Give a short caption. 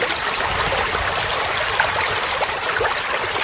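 Shallow stream flowing over rocks, a steady trickling and babbling rush of water.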